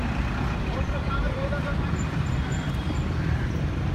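Steady rumble of passing road traffic, with faint voices in the background.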